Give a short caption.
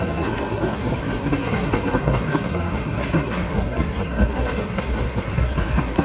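Freight train cars rolling steadily past: a string of tank cars, a covered hopper and autorack cars, their wheels clattering over the rails with a continuous low rumble.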